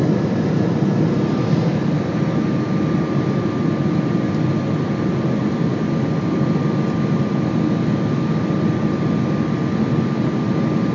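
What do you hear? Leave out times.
Airliner cabin noise during climb-out: a steady low roar of the jet engines and rushing air heard from a seat by the wing, with a faint thin whine that comes and goes over it.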